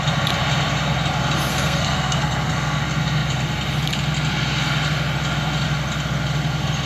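John Deere 2058 combine harvester running at a distance: a steady, even engine hum with a constant low drone.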